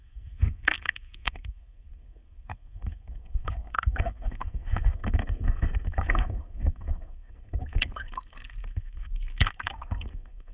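Muffled water movement and low rumble heard through a waterproof camera case held underwater, with many knocks and bumps from handling the case.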